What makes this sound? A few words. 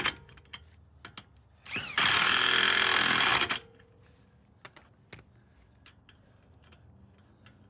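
impact wrench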